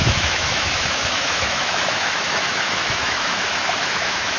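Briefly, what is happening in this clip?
Waterfall in full flow, a steady rush of water pouring over rock.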